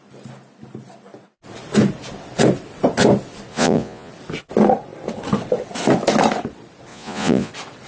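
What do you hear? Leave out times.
Kitchen knife slicing an onion into half-rings on a plastic cutting board.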